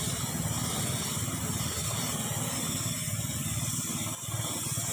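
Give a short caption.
Gravity-feed paint spray gun hissing steadily as it sprays paint onto a car bumper.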